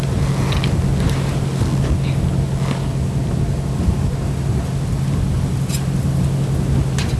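Diesel engine of a heavy earth-moving machine running steadily: a constant low hum over a rumble, which stops near the end.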